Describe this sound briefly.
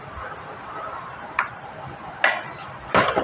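A few separate sharp metallic clicks.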